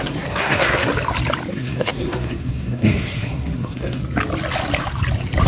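Water splashing and trickling, with irregular small clicks and knocks.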